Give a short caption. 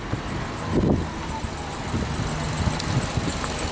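Subaru Legacy Touring Wagon's 2.5-litre flat-four boxer engine idling steadily, with irregular low thumps and clicks from the camera being carried.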